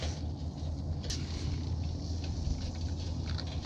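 A steady low rumble runs throughout, with a few faint light ticks of handling.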